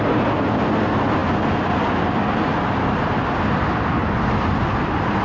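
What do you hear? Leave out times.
Boeing 777-300ER's GE90 jet engines running at taxi power as the airliner rolls slowly past, a steady loud jet noise with a thin high whine.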